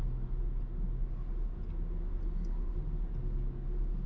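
Electric tram running, heard from inside the passenger cabin: a steady low rumble with a hum from the drive that shifts pitch in small steps.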